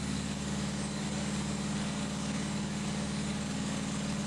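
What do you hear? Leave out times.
Gravely tractor's engine cold-started.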